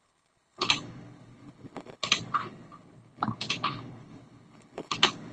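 Computer mouse clicks: four short groups of two or three quick clicks, about a second and a half apart.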